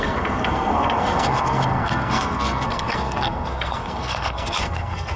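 Wind and rolling noise on an action camera riding along on a bicycle, a steady rush that swells and fades, with many short clicks and rattles from the bike going over bumps.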